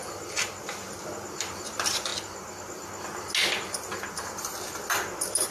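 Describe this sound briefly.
A handful of faint, scattered clicks and taps of a spoon against a plate as syrup is spread over a cake.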